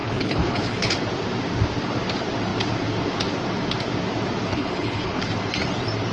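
Computer keyboard keys clicking as someone types slowly, one key at a time, with irregular gaps of about half a second between keystrokes, over a steady background hiss.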